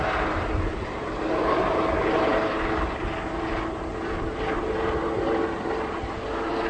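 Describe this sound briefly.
Kawasaki OH-1 scout helicopter flying past, its twin turboshaft engines giving a steady whine over the rotor sound.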